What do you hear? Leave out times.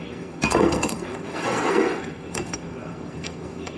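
Kitchen dishes and utensils being handled.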